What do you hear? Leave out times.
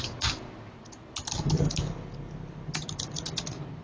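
Computer keyboard typing, faint: quick runs of keystrokes.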